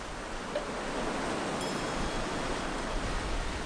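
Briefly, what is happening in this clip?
Sea surf washing against rocks, mixed with wind rumbling on the microphone; the surge swells louder several times.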